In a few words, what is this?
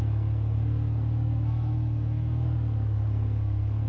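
UTV engine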